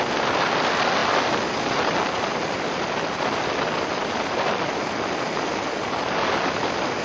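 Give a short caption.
Steady rush of airflow over the onboard microphone of a Multiplex Easystar RC glider flying with its electric motor off.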